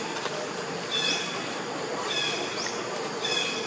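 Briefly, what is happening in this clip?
Forest ambience of wild animal calls.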